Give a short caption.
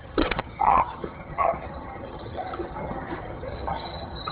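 Woodland outdoor sound.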